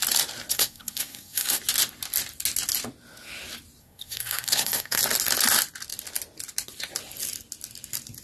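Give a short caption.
Plastic scraper tool rubbed in quick, irregular strokes over a diamond painting canvas and its clear plastic cover film, the film crinkling and scraping with short pauses between passes. The canvas is being smoothed flat so it relaxes after being rolled.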